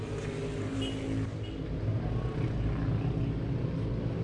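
A steady, low engine hum, as from a motor vehicle running, that gets slightly louder about two seconds in.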